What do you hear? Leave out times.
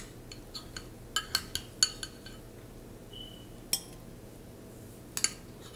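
Metal spoon clinking and scraping against ceramic dishes as scrambled egg is scooped from a bowl onto a plate.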